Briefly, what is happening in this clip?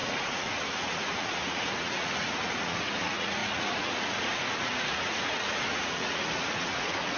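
Steady, even hiss of heavy rain, unbroken for the whole stretch.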